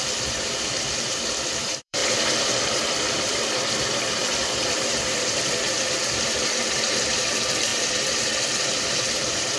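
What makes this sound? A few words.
noise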